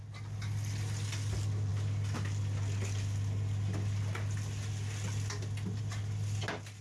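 Fishing boat's machinery running with a steady low hum while the longline is hauled, with scattered knocks and clanks from gear on deck.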